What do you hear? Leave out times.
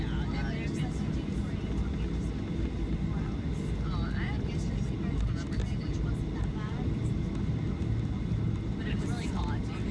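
Cabin noise inside a WestJet Boeing 737 taxiing: a steady low rumble from the jet engines and the wheels rolling on the taxiway. Faint, indistinct passenger chatter and a few light clicks sit on top.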